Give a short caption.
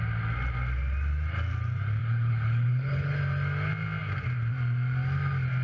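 Yamaha YXZ1000R's three-cylinder engine running while driving, heard from inside the cab.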